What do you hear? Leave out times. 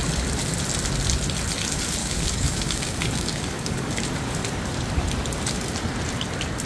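Moderate rain falling steadily in a storm.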